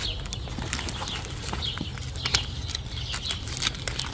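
Clear plastic zip bag crinkling and crackling as it is handled and opened, with a sharper crackle about two and a half seconds in. Small birds chirp in the background.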